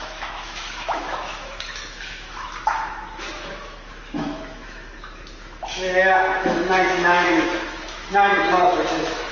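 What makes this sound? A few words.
water splashing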